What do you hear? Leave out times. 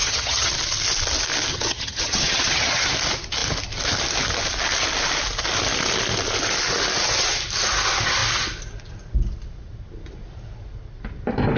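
Packaging crinkling and tearing as diecast model parts are unwrapped by hand.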